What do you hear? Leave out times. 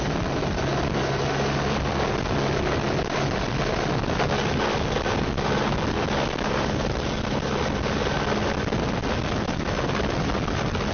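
Helicopter turbine and main rotor running at high power as it lifts off from the pad, with a steady high turbine whine over dense rotor noise.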